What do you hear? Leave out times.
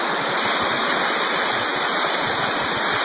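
Waterfall rushing.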